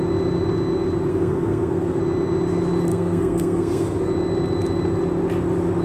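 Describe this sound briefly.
A loud, steady machine hum.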